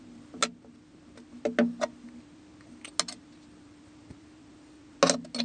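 Workshop handling sounds: the knife laid down on a cloth on a metal workbench and a metal wax tin and its lid being handled, giving several short clicks and clinks, the loudest about five seconds in. A faint steady hum runs underneath.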